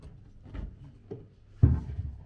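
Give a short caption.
Countertop blender grinding dry cocoa beans in a short burst: the motor starts.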